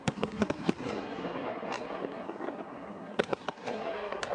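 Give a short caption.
A professional fireworks display: a rapid, nearly continuous run of sharp bangs and crackles from bursting shells over a steady rushing hiss.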